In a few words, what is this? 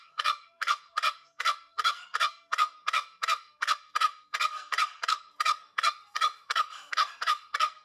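junglefowl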